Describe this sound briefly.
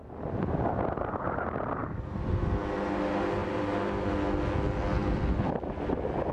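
Wind buffeting the microphone of a camera carried through the air on a soaring paraglider, a constant loud rush with gusty swells.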